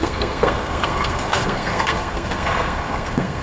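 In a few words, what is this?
pigeon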